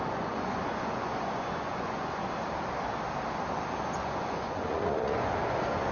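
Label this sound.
car engine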